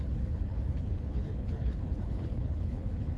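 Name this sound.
vehicle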